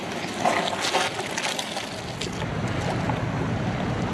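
Seaside outdoor ambience: a steady low rumble sets in about halfway, with a few faint scattered sounds before it.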